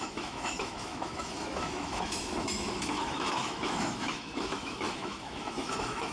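Freight train of steel gondola cars rolling past close by: a steady rumble and rattle with many irregular clacks and knocks as the wheels cross rail joints.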